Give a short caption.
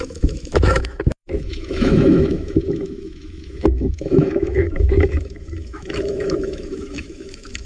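Muffled underwater water noise picked up by a submerged camera, sloshing and gurgling, broken by several short louder knocks.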